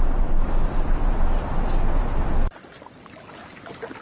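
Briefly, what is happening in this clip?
Steady rushing noise with a deep rumble and two thin high steady tones.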